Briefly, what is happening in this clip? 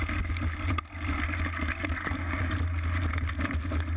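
Mountain bike riding over a rough trail, heard from a bike-mounted camera: a steady low rumble of wind and tyres with frequent knocks and rattles from the bike as it runs over the ground.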